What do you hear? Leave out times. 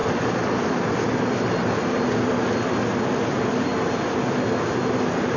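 Six-colour MAN Roland 306 sheet-fed offset printing press running, a loud, even mechanical noise with a high hiss over it.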